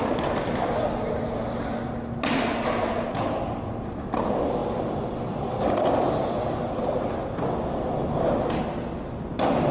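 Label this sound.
skateboard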